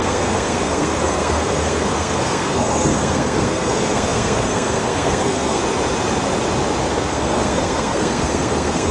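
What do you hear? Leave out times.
Airbus A340-600's four Rolls-Royce Trent 500 turbofans at taxi power.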